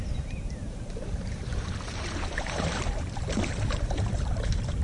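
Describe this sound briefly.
Low rumble of wind on the microphone.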